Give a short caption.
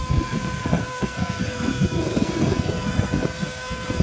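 Spray rig and fiberglass chopper gun running while cold fluid roofing emulsion is sprayed.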